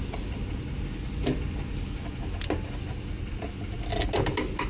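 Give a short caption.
Hands working wires and capacitors in an air conditioner condenser's control box: scattered clicks and rustles.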